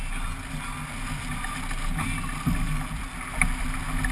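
Steady low rumble of a fishing boat's twin outboard motors running, with wind and water noise over it and a few light ticks near the end.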